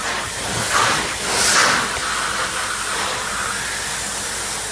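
Numatic Henry 620 W vacuum cleaner running on its high setting, a steady loud rush of suction air as the floor tool is pushed over carpet, with louder surges about a second and one and a half seconds in. Near the end its pitch falls as the motor winds down.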